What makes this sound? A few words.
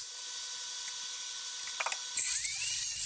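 rotary tool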